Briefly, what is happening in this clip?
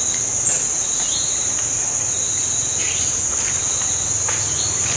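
Insects keeping up a steady high-pitched drone.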